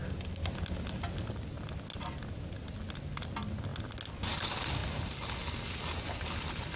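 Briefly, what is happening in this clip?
Beef chunks frying in a mess-kit frying pan over a Sterno canned-heat stove.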